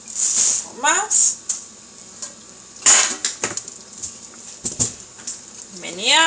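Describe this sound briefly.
A metal spoon knocking, clinking and scraping against a metal cooking pot as rice is stirred into boiling broth.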